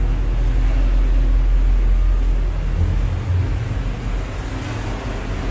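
Tour boat's engine running at low speed, a steady low rumble with a hiss of noise above it.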